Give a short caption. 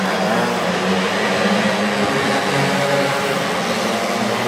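Mini dirt bike engines running steadily around the track, a continuous engine drone whose pitch wavers slightly, echoing in a large hall.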